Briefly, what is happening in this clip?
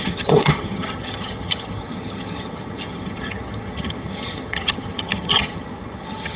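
Scattered small clicks and knocks of plastic and metal parts being handled as the choke rod is worked loose from a Stihl chainsaw's carburettor.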